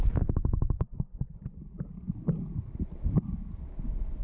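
Water splashing in quick strokes as the camera is plunged into the lake, then muffled underwater sound with scattered clicks and knocks while a grayling is held below the surface for release.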